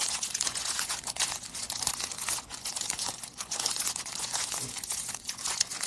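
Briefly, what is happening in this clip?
Clear plastic wrapper crinkling and crackling as a squishy toy is unwrapped by hand.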